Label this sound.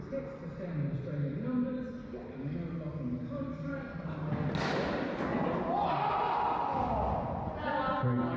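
cricket ball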